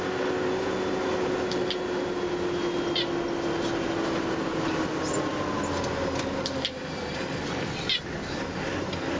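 Tour bus running along a wet road: a steady engine hum that slowly drops in pitch and rises again as the speed changes, over road noise. Short high squeaks come every couple of seconds.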